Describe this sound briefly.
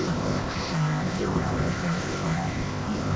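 Two 125 cc two-stroke Rotax Max kart engines running under throttle, their note rising and falling again and again through the bends.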